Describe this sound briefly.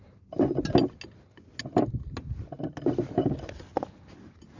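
Metal hand tools clinking and clicking against each other and against the trailer's brake parts in short, irregular bursts, as a wrench works the nuts on a trailer brake chamber.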